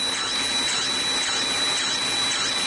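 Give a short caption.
DeWalt cordless battery grease gun running on its slow setting.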